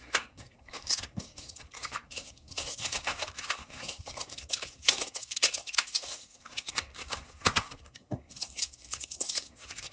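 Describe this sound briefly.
Medicine packets, plastic pouches and blister packs crinkling and rustling as they are handled and packed, with small clicks and knocks of a clear plastic organizer box.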